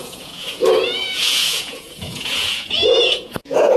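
Kittens meowing: two short, high-pitched meows, about a second in and again near the end, followed by a single sharp click.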